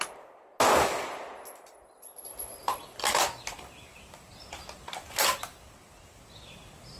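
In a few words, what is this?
pistol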